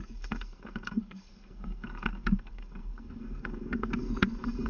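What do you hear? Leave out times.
Scooter motor humming steadily as it rolls slowly through a doorway, with scattered clicks, knocks and rattles from the door and its hardware.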